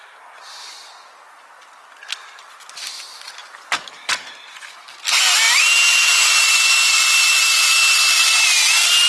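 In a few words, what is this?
cordless drill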